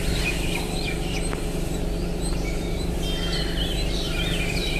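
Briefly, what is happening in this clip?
Crows cawing.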